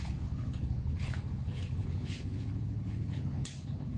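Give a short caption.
Light clicks and knocks from handling a suction-cup windshield installation rig as it is adjusted on the glass, over a steady low hum.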